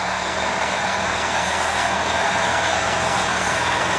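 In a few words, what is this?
truck engine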